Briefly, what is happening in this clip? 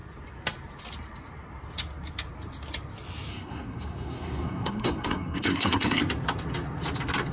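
Small metal clicks and clinks as bolts are fitted by hand into the front sway bar bracket under the car.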